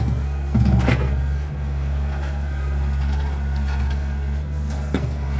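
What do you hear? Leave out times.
Small crawler excavator's diesel engine running steadily under hydraulic load as the boom and bucket push into the mud, with a few short clanks. One of its tracks has come off.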